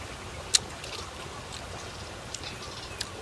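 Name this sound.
chewing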